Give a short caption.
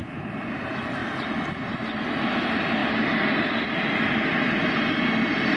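Wizz Air Airbus A321neo with Pratt & Whitney PW1100G geared turbofans on final approach.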